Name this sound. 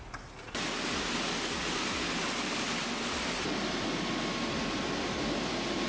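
jet engine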